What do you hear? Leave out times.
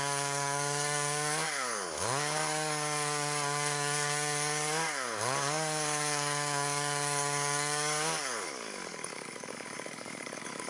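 Stihl MS382 two-stroke chainsaw ripping lengthwise through a log under load.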